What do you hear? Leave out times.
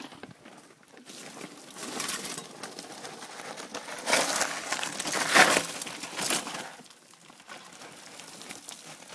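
Loose scree and gravel crunching and sliding in irregular surges.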